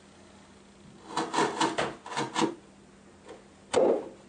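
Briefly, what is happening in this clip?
A hand tool cutting into wood for a lock mortise.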